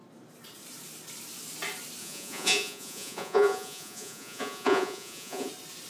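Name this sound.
running water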